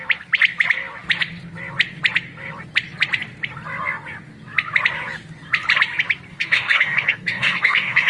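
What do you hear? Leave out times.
Many caged decoy quail calling at once, a dense chorus of quick, sharp repeated calls used to lure wild quail, with a short lull late on.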